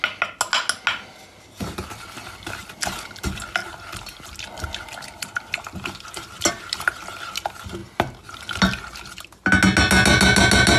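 Wooden spoon stirring sugar, flour and apple cider vinegar in a stainless steel pot. It opens with a quick run of sharp taps as the bowl is knocked empty over the pot, then soft scraping and clicking as the mix is stirred. Near the end comes a fast, loud run of knocks, about ten a second, as the spoon beats around the pot.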